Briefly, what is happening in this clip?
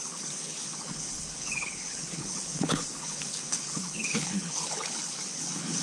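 Water sloshing and splashing around the legs of a person wading in a shallow river while handling a cast net, with a few sharp knocks and splashes.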